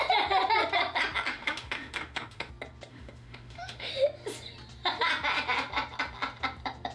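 Two young girls laughing hard together in quick pulsing bursts. They break out suddenly, ease off in the middle, then burst out loudly again about four and a half seconds in.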